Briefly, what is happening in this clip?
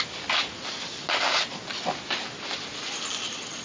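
Short, irregular rustles and scrapes of a baby play gym's fabric toys and mat as a baby kicks and grabs at them.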